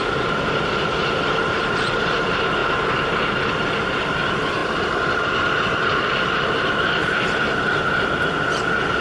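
Large container ship passing close by: a steady machinery drone with a rumbling hiss and a steady high whine, unchanging throughout.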